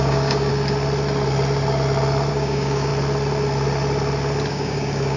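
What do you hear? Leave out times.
JCB 3DX backhoe loader's diesel engine running steadily while the backhoe digs.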